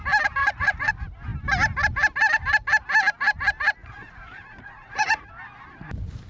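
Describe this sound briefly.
Goose calling.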